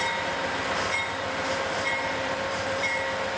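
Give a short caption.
Amtrak GE P42DC diesel locomotive and Pacific Surfliner bilevel cars rolling past.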